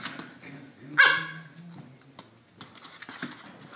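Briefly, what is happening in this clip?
Six-week-old Siberian Indian Dog puppies play-fighting: a few soft scuffles.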